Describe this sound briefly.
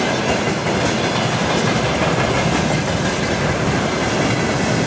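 Long freight train of railway tank cars passing close by: loud, steady rumble of steel wheels on rail, with the wheels clattering over the rail joints and a thin, steady ringing tone above the rumble.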